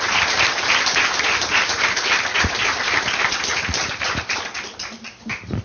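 Audience applauding a finished talk, the clapping thinning out and dying away about four to five seconds in.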